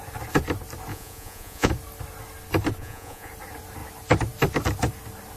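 Computer keyboard keys pressed one at a time while typing, irregular clicks with a quick run of four keystrokes about four seconds in, over a faint steady hum.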